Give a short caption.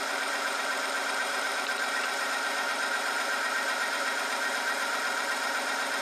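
Oil-film friction-testing machine running under load. Its electric motor spins a ring through the oil against a steel sample pressed on by the weighted lever arm, giving a steady, unchanging high whine.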